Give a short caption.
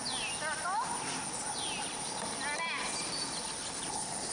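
Summer field ambience: a steady high-pitched insect drone with scattered bird calls.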